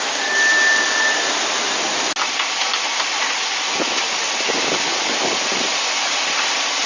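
Water rushing and spraying steadily from a broken water main, a constant hiss. A brief high whistle sounds near the start, and a few light knocks come later.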